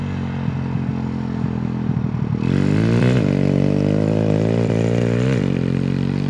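125cc pit bike engine running, then revving up about two and a half seconds in. The pitch dips briefly, holds higher and falls back about five and a half seconds in.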